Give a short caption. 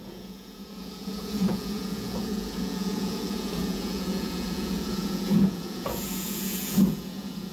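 Steam locomotive hissing steam.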